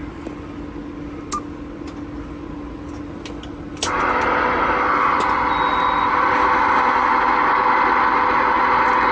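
Stryker SR-955HPC CB radio's speaker giving out steady receiver static hiss. It comes in with a click about three and a half seconds in and grows louder a few seconds later as the knobs are worked; before that there is only a faint low hum.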